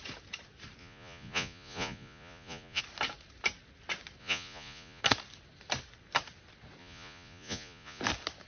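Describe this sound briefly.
Machete blade chopping at a thin wooden pole while trimming it, dozens of sharp strikes at an uneven pace.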